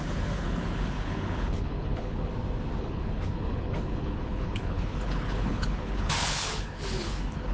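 Steady low rumble of idling semi-truck diesel engines. A short burst of hissing air, about a second long, comes near the end.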